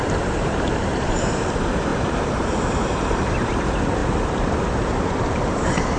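Steady rushing of a river's main current flowing around the angler, an even noise that holds level throughout.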